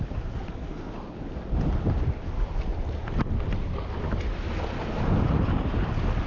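Strong wind buffeting the microphone over rough surf washing against the rocks of a breakwater, with a louder wash of water near the end. A few sharp clicks break through.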